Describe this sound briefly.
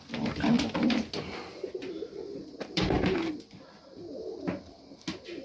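Domestic pigeons cooing in the loft.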